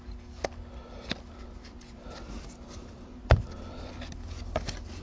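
Baseball trading cards being flipped through by hand: scattered light clicks and rustles as each card slides off the stack, with one louder knock about three and a half seconds in.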